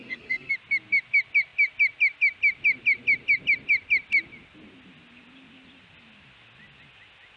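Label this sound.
osprey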